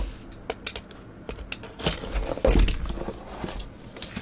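A cardboard trading-card box being unsealed and its lid lifted off: light tearing, crinkling and scraping, with one sharp knock about two and a half seconds in.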